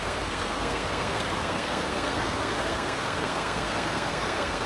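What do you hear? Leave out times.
Heavy rain pouring down, a loud, steady hiss with no letup.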